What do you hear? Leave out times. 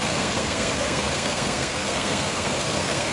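Steady, loud rushing water, an even hiss with no separate drops, knocks or beats.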